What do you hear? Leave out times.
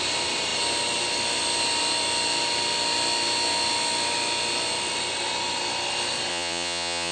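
Surface grinder running with its wheel grinding a metal ring on a rotating magnetic chuck: a steady whine over an even hiss.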